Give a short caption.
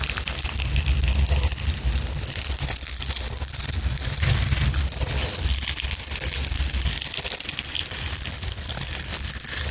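Fingers squeezing, pinching and pulling apart grainy foam slime, giving a quiet, dense, fine crackling that swells and eases in waves as it is worked.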